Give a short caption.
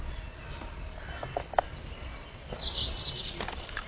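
Dry red dirt being broken by hand and crumbled into a basin of water, heard as a run of light crackles and crumbles.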